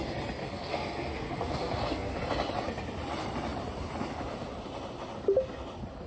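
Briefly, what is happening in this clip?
A long container freight train hauled by an EF210 electric locomotive passing through at speed.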